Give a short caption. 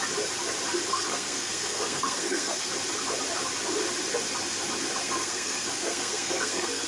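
Water bubbling and trickling steadily, as from an aquarium's aeration or filter return, with a faint steady high whine underneath.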